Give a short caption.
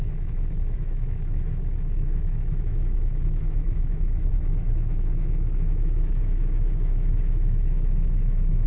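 Suzuki Spacia's 660 cc three-cylinder engine idling, heard from inside the cabin as a steady low rumble.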